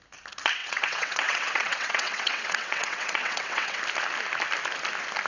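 Audience applauding, starting suddenly about half a second in and easing off slightly near the end.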